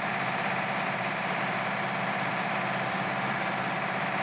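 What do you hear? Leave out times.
Small rice mill running steadily under load: a Yanmar TF 300 single-cylinder diesel engine drives a YMM 20 rice huller and its grain elevator, giving a loud, even drone with a low hum and the whir of the mill.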